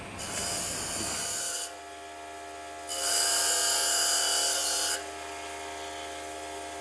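A steady hiss for the first second or two, then an electric opal-grinding lapidary machine humming steadily; for about two seconds in the middle the opal is pressed to the spinning wheel, adding a loud hissing grind.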